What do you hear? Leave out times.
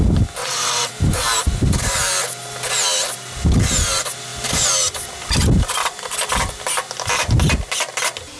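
Cordless drill driving screws into a wooden chair seat in about a dozen short bursts, the motor pitch rising as it spins up each time.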